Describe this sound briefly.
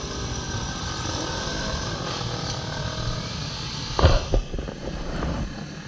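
Racing superbike engines running in the pit lane as bikes ride out, heard as a steady mixed engine noise with faint rising and falling pitches.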